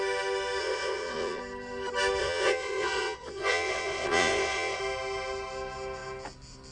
Island Korcula, Croatia, crickets and accordion - a forgotten village
Andrija Bilis playing accordion in front of his house in Zrnovo
26 August 1996